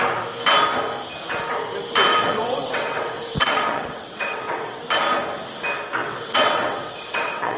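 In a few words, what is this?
oil pump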